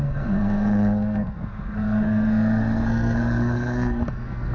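Abarth 595 Competizione's 1.4-litre turbocharged four-cylinder through its Record Monza exhaust, heard close to the tailpipes under hard acceleration. The loud engine note climbs in pitch and breaks off briefly twice, about one and a half seconds in and again near the end.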